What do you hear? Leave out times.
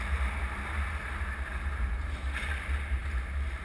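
Indoor ice rink ambience: a steady low rumble with a hiss over it, and a few faint knocks from play at the far end of the ice.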